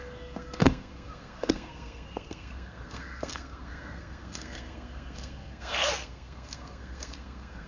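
Small handling sounds of a bag and papers: two sharp clicks about a second and one and a half seconds in, scattered light ticks, and a short zip about six seconds in, over a low steady hum.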